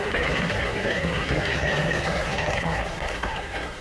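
Just-boiled water being poured from a kettle into a metal billy can, a steady splashing stream that grows quieter near the end.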